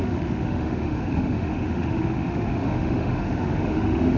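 Truck engines running with a steady low rumble, growing a little louder near the end.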